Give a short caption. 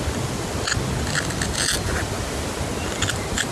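Sharp fabric scissors snipping through a handspun, hand-knit wool sweater as a steek is cut open for an armhole: about ten short snips at irregular intervals.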